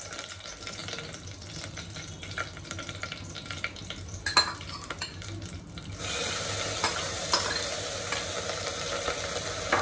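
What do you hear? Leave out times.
Hot oil sizzling in a pot with dried red chillies and curry leaves.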